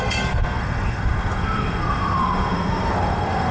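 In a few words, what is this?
crossing bell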